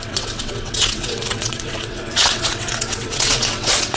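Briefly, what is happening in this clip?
A trading card pack wrapper being torn open and crinkled by hand: irregular crinkling with several louder crackles.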